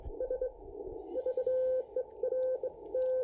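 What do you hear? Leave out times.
Morse code (CW) received on an ICOM IC-7300 HF transceiver tuned to 7.035 MHz in the 40 m band. A single steady mid-pitched beep is keyed on and off in dots and dashes at about 18 words a minute, over a constant band of receiver hiss.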